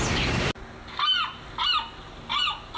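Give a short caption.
A steady rushing noise with a few short, sharp high squeaks.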